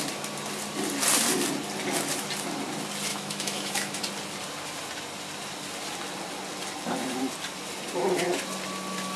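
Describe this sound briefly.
Young Bichon Frise puppies whimpering.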